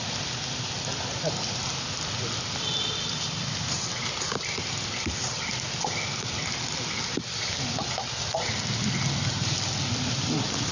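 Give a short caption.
A steady outdoor hiss.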